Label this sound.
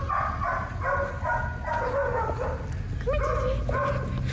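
dog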